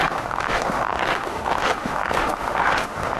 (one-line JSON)
{"title": "Plänterwald, Berlin - walk on snow", "date": "2014-01-26 16:55:00", "description": "Berlin, Plänterwald, walk on snow, cold Sunday late afternoon\n(Sony PCM D50)", "latitude": "52.49", "longitude": "13.49", "timezone": "Europe/Berlin"}